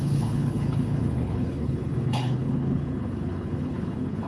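Noodles being stir-fried on a large flat iron griddle, the slotted metal spatula scraping and tossing them over a steady low rumble, with one short metallic clink about halfway.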